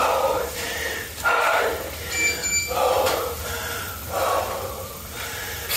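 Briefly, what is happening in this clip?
A woman breathing hard to recover after intense cardio.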